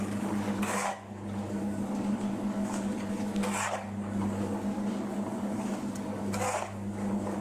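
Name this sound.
cement mixer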